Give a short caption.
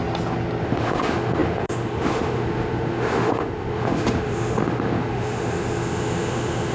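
Inflatable vinyl beach ball being handled: crackles and taps of the plastic skin.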